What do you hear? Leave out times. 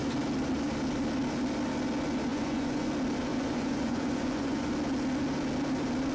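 Compact tractor engine running steadily, loud and close, with no change in speed.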